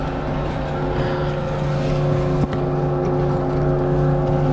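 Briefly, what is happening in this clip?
Steady mechanical hum of chairlift drive machinery, a low drone with several even tones above it that grows slowly louder.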